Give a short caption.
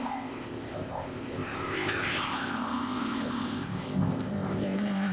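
SUPER GT race cars passing one after another at racing speed, engines at high revs.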